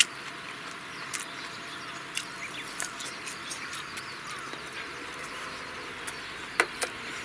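Chopsticks clicking against a stainless steel bowl now and then during eating, sharpest once just after the start and twice about six and a half seconds in, over a steady background hiss with faint bird chirps.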